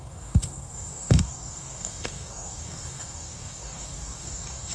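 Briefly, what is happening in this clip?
A Priority Mail envelope being torn open by hand.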